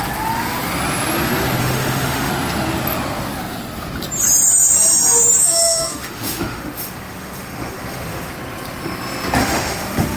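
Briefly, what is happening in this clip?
Garbage truck running.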